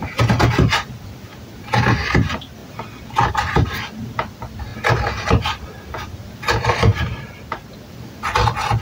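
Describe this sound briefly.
Light scratchy strokes of lines being drawn on a carved wooden roof piece.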